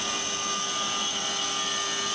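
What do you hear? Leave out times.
HOMAG CNC woodworking machining center running: a steady whine of several tones over a hiss, from its router spindle and cutting.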